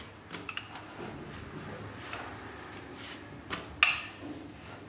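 A rolling pin rolling out stiff dough on a board: a low rumble with a few knocks, the sharpest about four seconds in.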